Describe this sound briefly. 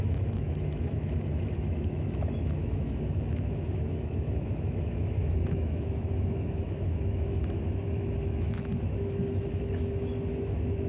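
Road and engine noise from a moving road vehicle, heard from inside: a steady low rumble with a hum that wavers slightly in pitch.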